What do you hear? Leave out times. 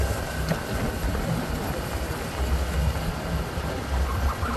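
ATV engine running steadily while riding a rough trail, mixed with wind and trail noise.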